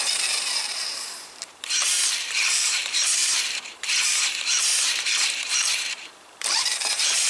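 Carrera RC Big Rock monster truck's electric drive motor and gearbox whirring as the wheels spin freely in the air, run in several bursts of about two seconds that start and stop abruptly with short pauses between them.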